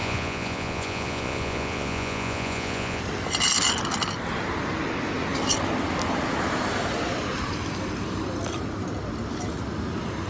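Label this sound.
traffic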